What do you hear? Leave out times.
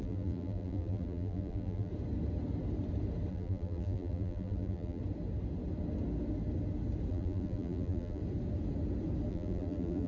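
Boeing 737-800 cabin noise heard from a window seat.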